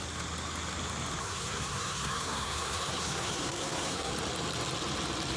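Small garden-railway live steam tank locomotive running with a train of wagons, its rapid exhaust chuffing and steam hiss growing louder as it comes closer.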